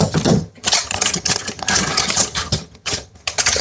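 Shiny plastic blind bag crinkling as it is squeezed and turned over in the hands, an irregular run of sharp crackles with a brief pause near the end.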